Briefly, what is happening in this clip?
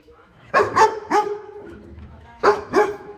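A dog barking in short, sharp barks.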